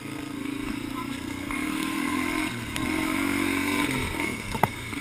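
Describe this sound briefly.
Single-cylinder four-stroke dirt bike engine running under load on a rocky trail.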